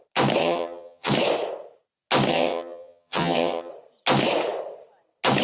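Semi-automatic AR-15 rifle with a 16-inch barrel firing 5.56 rounds in slow aimed fire: about seven sharp shots roughly a second apart, each ringing out for about half a second.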